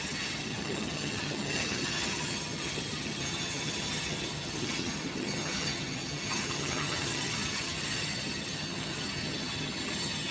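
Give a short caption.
Freight cars of a manifest train rolling past on steel rails: a steady rumble and clatter of wheels, with high-pitched wheel squeal ringing over it the whole time.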